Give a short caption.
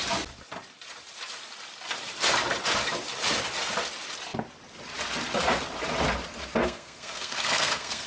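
Dry leafy branches and twigs rustling and crackling in bursts as they are snapped off, handled and piled onto a stove, with sharp snaps of twigs among them.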